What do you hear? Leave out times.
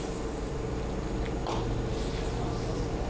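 Food frying in hot oil in a large iron wok: a steady sizzling and bubbling. A few short scrapes and clinks of a steel ladle against the wok.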